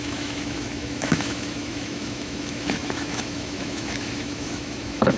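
Gloved hands digging and crumbling potting soil in a fabric grow bag: soft scattered rustles and ticks, one sharp click about one and a half seconds in, and a short burst of crackly rustling near the end. A faint steady hum runs underneath.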